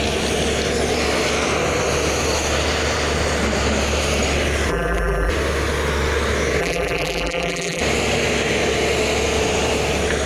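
Tata Hitachi hydraulic excavator's diesel engine running with a steady drone while it works the embankment.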